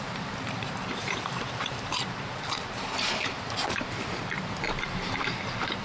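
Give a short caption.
Close-miked chewing and biting of pizza: irregular wet mouth clicks and small crunches.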